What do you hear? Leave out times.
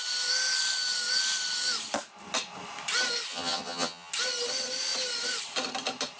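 Small hand-held grinder with a sanding disc grinding the edge of a plasma-cut mild steel part held in a vise: a steady motor whine over a rough grinding noise.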